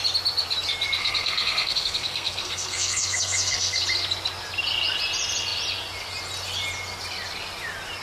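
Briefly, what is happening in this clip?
Several small birds singing and chirping: quick trills, short chirps and down-slurred whistles, one phrase after another without a break.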